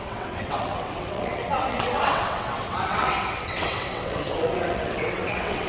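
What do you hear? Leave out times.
Badminton rackets hitting shuttlecocks in rallies: a string of sharp clicks at irregular intervals, ringing in a large hall, with players' voices between the hits.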